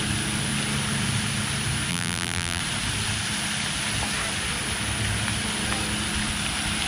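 A steady low motor hum over a constant outdoor hiss.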